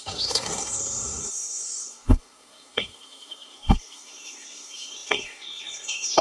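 Birds chirping in the background while miniature clay bricks are handled on sand: a brief rustle as they tumble out of a basket, then single sharp clicks as bricks are set down, and a quick run of taps near the end.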